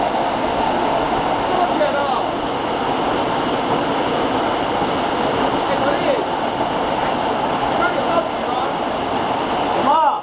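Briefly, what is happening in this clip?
Waterfall pouring into a rock plunge pool: a steady, unbroken rush of falling water.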